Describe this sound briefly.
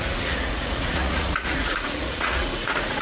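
Soaked kaima rice poured in quantity from a metal vessel into a large aluminium pot of rolling-boiling water, a rushing pour with many sharp metallic clinks. Later the clinks come singly over the bubbling water.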